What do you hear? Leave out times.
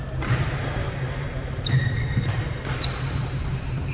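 Badminton rackets hitting shuttlecocks in a drill, several sharp hits, with short high squeaks of sports shoes on the court floor between them.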